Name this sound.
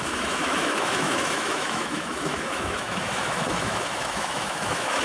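waves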